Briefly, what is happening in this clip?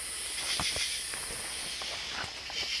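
Night insects chirring in a steady, very high-pitched drone.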